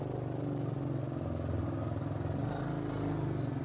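A motor vehicle engine running steadily, a low pulsing drone that holds at an even level.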